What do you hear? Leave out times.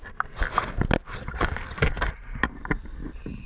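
Lake water sloshing and splashing against a camera held right at the surface, in irregular splashes, over a low rumble of wind on the microphone.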